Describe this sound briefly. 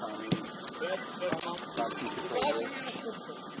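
Football kicked on an artificial-turf pitch.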